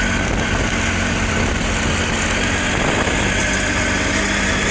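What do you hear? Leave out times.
Motorcycle engine running under way on a cobbled road, its pitch falling and climbing again several times as the bike slows into and pulls out of hairpin bends.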